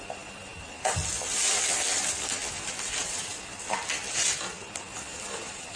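A child biting and chewing a jianbing crepe rolled around crisp fried dough twists: a few short crunchy rustles and a couple of light clicks.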